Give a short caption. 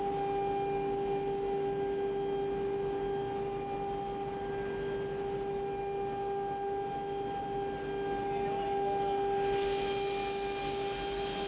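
CNC router spindle running with a steady high whine while its bit cuts door-panel grooves into a fibreboard sheet.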